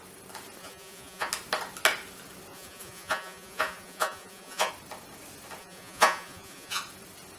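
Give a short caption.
A hand screwdriver clicks against a screw and the plastic handle of a dry iron as the handle screw is driven in. There are a dozen or so sharp clicks at irregular intervals.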